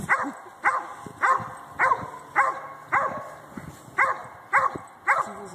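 A police-trained dog barking steadily at a man who stands still in front of it, as in a bark-and-hold, about two short, sharp barks a second with one brief pause near the middle.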